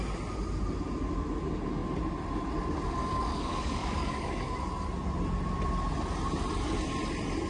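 Class 158 diesel multiple unit departing and running past close by: a steady rumble of diesel engines and wheels on the rails, with a faint high whine that falls slightly in pitch.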